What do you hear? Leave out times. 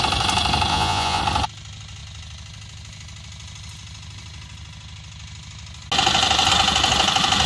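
Single-cylinder diesel engine of a two-wheel walk-behind power tiller running under load while tilling dry soil, a steady knocking beat. It gets suddenly louder and quieter several times.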